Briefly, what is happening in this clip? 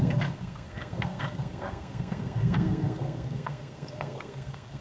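Close-up, soft mouth sounds of chewing Oreo cookies in whipped cream: many small wet clicks and smacks at an uneven pace.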